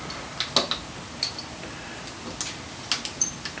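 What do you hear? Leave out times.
Light, irregular metallic clicks and ticks as a slide on a Grizzly G4000 metal lathe is cranked in by hand, moving the toolpost toward the work; the lathe spindle is not running.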